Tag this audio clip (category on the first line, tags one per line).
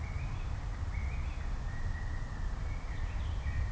Soundscapes > Nature
field-recording
meadow
nature
raspberry-pi
soundscape